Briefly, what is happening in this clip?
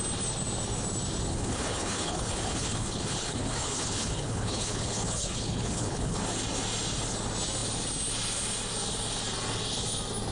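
Sikorsky S-61 Nuri helicopter running on the ground as it taxis, its twin turboshaft engines and turning rotor making a loud, steady noise. A high turbine whine dips slightly.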